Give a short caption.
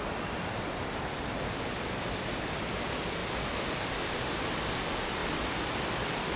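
The Virgin River rushing steadily over shallow rocky rapids.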